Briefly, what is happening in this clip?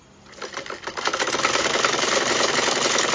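Usha sewing machine stitching.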